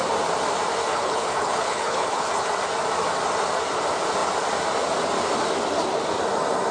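A train running past on the track, a steady, loud noise of wheels on rail.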